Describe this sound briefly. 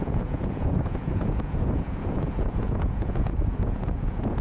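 Steady low rumble and rush of a moving bus, with engine and road noise and wind on the microphone, and a few faint rattles.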